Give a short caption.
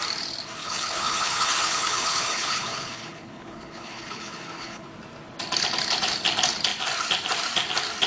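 Reaction-wheel-stabilised monopod hopping robot at work: a fast, continuous clatter of hops and mechanism clicks over a steady high motor whine.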